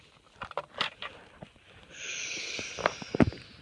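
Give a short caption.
Handling noise: a fleece blanket rustling and Lego pieces giving scattered light clicks and taps.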